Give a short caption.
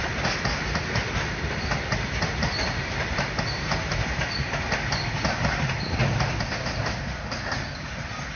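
Long Indian Railways goods train of covered and open freight wagons rolling past, a steady rumble with wheels clattering over the rails.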